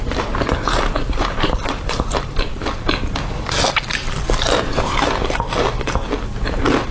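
Close-miked chewing of crisp, crumb-coated fried food: a steady run of irregular crunches and crackles with each bite and chew.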